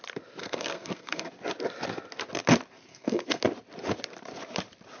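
Packing tape being picked at and peeled off a cardboard box, an irregular run of crackly rips and crinkles with the loudest rip about three seconds in.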